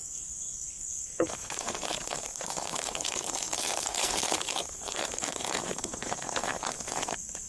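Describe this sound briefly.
Steady high-pitched insect chorus.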